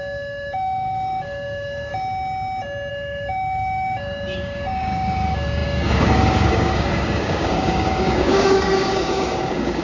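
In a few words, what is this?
level crossing alarm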